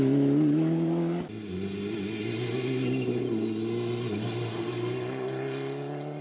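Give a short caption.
Ford Fiesta R5 rally car's turbocharged 1.6-litre four-cylinder engine driven hard through corners, its revs falling and climbing again and again as it brakes, shifts down and accelerates away. It is heard in several short passes that cut one into the next.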